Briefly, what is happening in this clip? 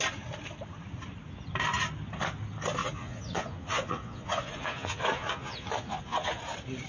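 Digging tools scraping and chopping into wet, muddy soil around a water pipe, giving many irregular sharp scrapes and clicks.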